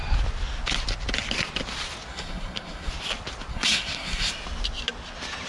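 Gear being handled and taken out of a haversack: rustling and soft handling noise with a few sharp clicks and knocks, the clearest about a second in and just before the four-second mark.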